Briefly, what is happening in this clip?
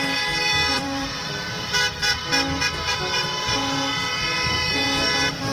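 Several school buses honking their horns as they pull away in a line, steady held blasts overlapping with shorter honks that start and stop, over the low rumble of their engines.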